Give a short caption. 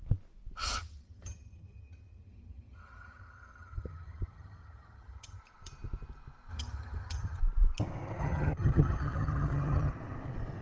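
A few clicks and knocks.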